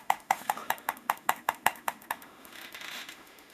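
A Dell USB mouse button clicked rapidly over and over, about five clicks a second, stopping about two seconds in, followed by two short stretches of soft rustling noise.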